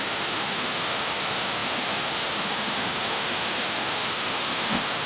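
Small waterfall pouring over rock into a pool: a steady rush of water.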